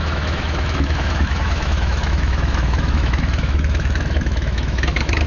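A vehicle engine idling with a steady, deep low rumble.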